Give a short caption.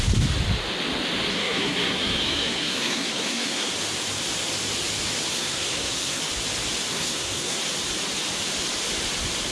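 Steady rush of a small drainage-outfall waterfall spilling onto rocks into a shallow river.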